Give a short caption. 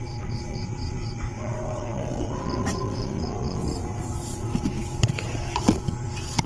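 Insect chirping.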